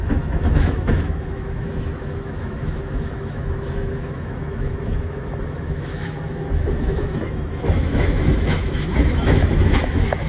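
Tatra T6B5SU tram running, heard from inside: a steady rumble of wheels on rails with scattered clicks over rail joints and a thin steady tone. It grows louder about seven and a half seconds in.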